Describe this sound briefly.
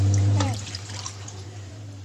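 Water pouring from a plastic jug into a plastic cup, under a strong steady low hum.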